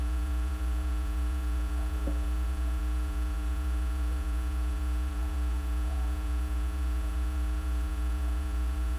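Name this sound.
mains hum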